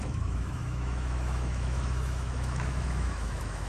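Boat motor of a flat-bottomed aluminium boat running steadily under way, a low drone over water and wind noise, easing off about three seconds in.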